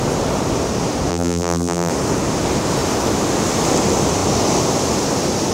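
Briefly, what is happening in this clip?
Steady wash of sea surf breaking on the beach, with some wind noise on the microphone.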